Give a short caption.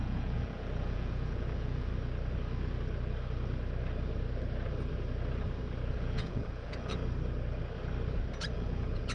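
Ford pickup truck engine idling steadily, with a few light clicks scattered through.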